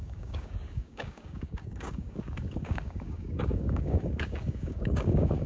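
Footsteps on a dirt trail with the light clicks of a trekking pole, over a low rumble of wind on the microphone that grows louder in the second half.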